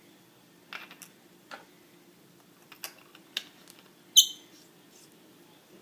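Hands handling metal laser pointers: a scatter of light clicks and taps, with one sharper, ringing metallic click about four seconds in.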